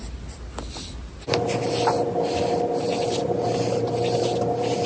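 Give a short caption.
Pencil scratching faintly on notebook paper in short writing strokes.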